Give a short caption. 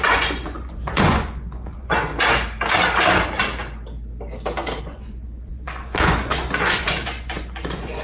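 Wooden Glimåkra Standard floor loom being woven on. The beater knocks the weft into place, boat shuttles slide through the shed and clatter down, and the loom's wooden parts rattle between.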